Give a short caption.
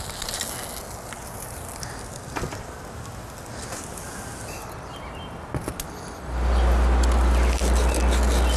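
A few light clicks of metal tongs and a spatula against a stainless-steel tray, over faint outdoor quiet.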